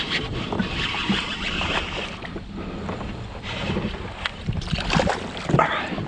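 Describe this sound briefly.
Wind buffeting the microphone over water sloshing and splashing around a kayak.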